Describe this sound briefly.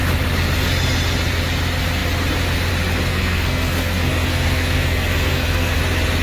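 Engine of a mobile scrap-car press and its loader crane running steadily with a deep hum, as the grapple handles wrecked cars.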